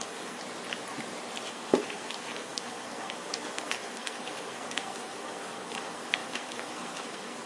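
Newborn Wire Fox Terrier puppy suckling at a feeding bottle and at fingers: faint, scattered wet mouth clicks and smacks. One brief louder knock about two seconds in.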